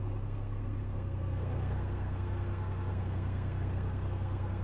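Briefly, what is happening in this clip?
Massey Ferguson tractor's diesel engine running steadily under load while pulling a cultivator through stubble, heard from the driver's seat.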